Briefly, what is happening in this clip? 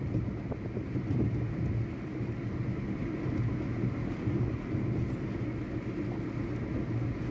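Steady low rumble of engine and tyre noise inside the cabin of a car driving along a paved highway.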